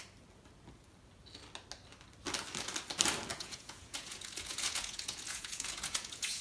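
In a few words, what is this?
snack bag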